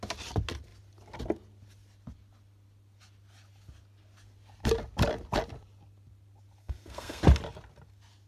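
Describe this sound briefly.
Close handling noise: scattered thumps, knocks and rubbing as the phone and a plush shark puppet brush against objects, over a low steady hum.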